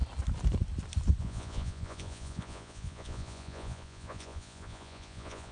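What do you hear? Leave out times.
Two horses walking, their hooves clip-clopping on a gravel track, the steps growing softer and sparser as they move onto grass.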